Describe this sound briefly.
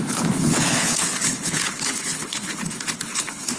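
Sheets of paper rustling and crackling as notes are handled on a lectern, picked up close by its microphone, with many scattered sharp clicks.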